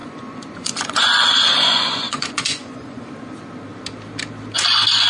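Plastic clicks and snaps as raise buckles are pulled out of and slotted into the Bandai DX Desire Driver toy belt, with two longer bursts of hissing noise, about half a second in and again near the end.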